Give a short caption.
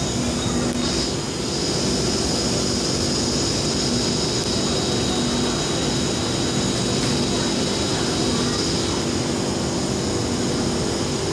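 Steady mechanical rumble and hum filling an underground MRT station, with no breaks or sudden sounds.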